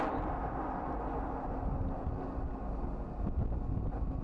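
Wind buffeting the microphone over a steady machinery hum on a ship's deck. Just after the start comes one sharp metallic clank that rings briefly.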